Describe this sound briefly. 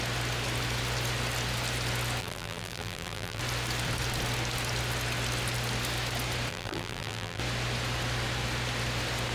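Steady rush of running water over a constant low machine hum.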